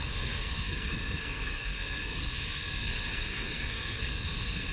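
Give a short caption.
Zip-line trolley running fast along the steel cable with a steady high whine, over heavy wind buffeting the rider-mounted camera's microphone at speed.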